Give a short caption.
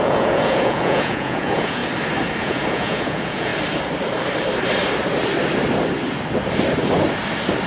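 MH-139A Grey Wolf helicopter running with its main rotor turning, a steady turbine-and-rotor noise from its twin turboshaft engines.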